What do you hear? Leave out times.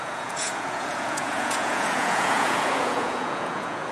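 Cars passing by on a street.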